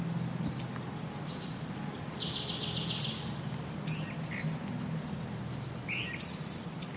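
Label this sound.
birds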